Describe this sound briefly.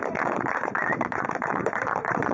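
A small group clapping their hands in applause.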